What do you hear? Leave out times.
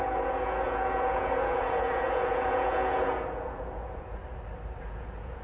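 Air horn of Norfolk Southern's Nickel Plate Road heritage locomotive NS 8100, a GE ES44AC, leading a freight train toward a grade crossing.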